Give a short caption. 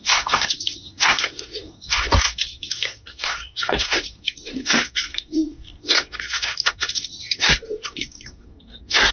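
Slime squeezed, folded and stretched by hand, giving off irregular sticky crackles and pops.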